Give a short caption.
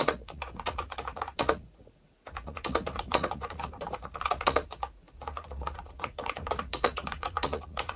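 Fast typing on a Sades V2020 wireless keyboard with round typewriter-style keycaps: a dense clatter of key presses in runs, broken by several short pauses.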